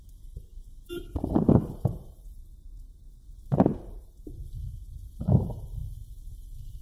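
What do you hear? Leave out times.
A car on the road heard from inside the cabin.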